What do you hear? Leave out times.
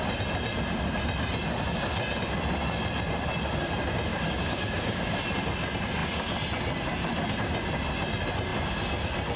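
2M62U twin-section diesel locomotive.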